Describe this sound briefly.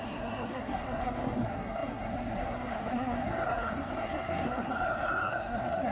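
Tsukuba Express electric train pulling away and accelerating, heard from inside the cab.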